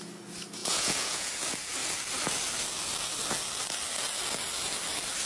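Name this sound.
welder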